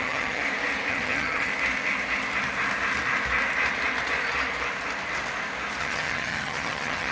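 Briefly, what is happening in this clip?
Lionel O-gauge model trains running on three-rail track: a steady whirring rumble of wheels and motors.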